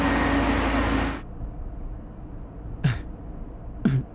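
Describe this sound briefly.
A car driving past.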